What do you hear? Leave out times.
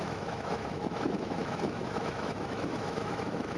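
Steady rushing noise aboard a moving ferry: engine drone and water along the hull, with wind buffeting the microphone.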